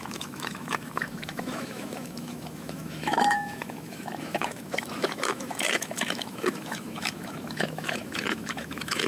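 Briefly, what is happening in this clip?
A Doberman eating raw chicken hearts out of a glass bowl: wet chewing and biting with sharp clicks.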